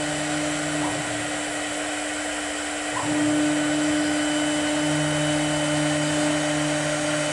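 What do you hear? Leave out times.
CNC wood lathe's milling spindle motor and toothed cutter disc spinning up and running with a steady hum while milling a wooden baluster. A lower drone comes and goes in three long stretches, with small clicks between them.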